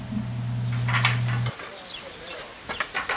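A steady low electrical hum, the same one that sits under the voice-over, cutting off suddenly a little under two seconds in. After it comes a faint background with a few faint, brief sounds.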